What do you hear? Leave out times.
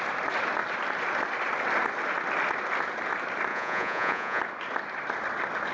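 Audience applauding.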